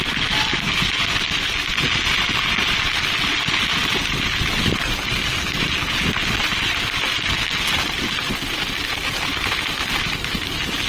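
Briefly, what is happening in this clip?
Bicycle tyres rolling over a gravel dirt road: a steady crunching crackle of small stones under the wheels, with scattered sharper clicks.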